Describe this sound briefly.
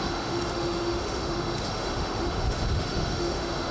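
Air Force One, a VC-25A Boeing 747, taxiing on its four turbofan engines at low power: a steady jet whine over a constant hum.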